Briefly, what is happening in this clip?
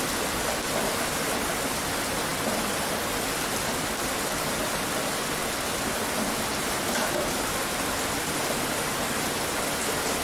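Steady rain falling: an even hiss, with the odd single drop tick standing out now and then.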